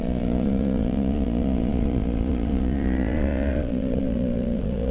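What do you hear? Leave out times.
Yamaha R3's 321 cc parallel-twin engine through an M4 Street Slayer exhaust with the baffle in, heard from the bike while riding.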